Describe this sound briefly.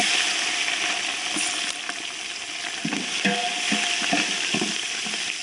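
Green chillies and whole spices sizzling in hot groundnut oil: a steady frying hiss with scattered spitting pops.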